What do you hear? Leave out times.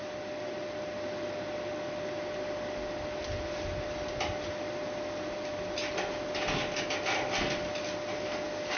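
MIG welder's arc crackling as a tack weld is laid on steel square tube.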